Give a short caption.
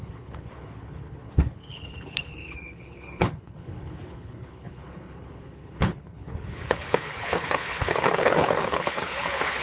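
Aerial fireworks display.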